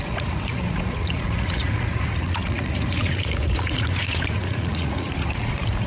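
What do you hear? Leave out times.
House sparrows bathing in a stone birdbath, splashing and fluttering in the water over a steady trickle of water from a small bubbler. The splashing comes in louder bursts a few times.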